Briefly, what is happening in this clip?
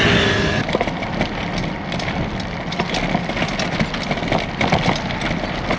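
Wind buffeting the microphone and the running noise of a moving bicycle, steady throughout.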